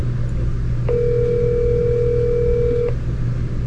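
Phone ringback tone over speakerphone: one steady ring about two seconds long, starting about a second in, while the call waits to be answered. A steady low hum runs underneath.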